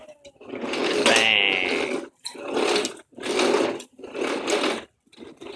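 A voice imitating an engine with a buzzing 'brrrm', in about six short bursts with brief pauses between them, as if driving the toy car.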